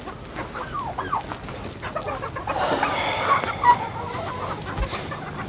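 Chickens clucking: short calls scattered through, busiest and loudest a little past the middle.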